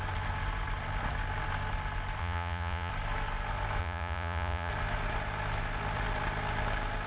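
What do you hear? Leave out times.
Racing kart engine running hard around a road course, a steady loud drone with wind and tyre rush over it.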